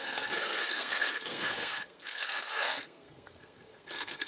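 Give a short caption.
Scraping across the concrete driveway as heavy jacking gear is dragged into place under the car: one long scrape, two shorter ones.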